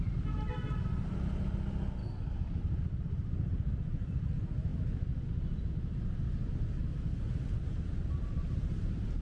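Busy city street traffic: a steady rumble of passing cars and motorcycles, heavy in the low end.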